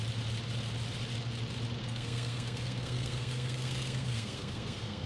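Inside a car driving on a rain-soaked road: a steady low engine drone under a constant hiss of rain and tyre spray. The engine's hum drops away about four seconds in.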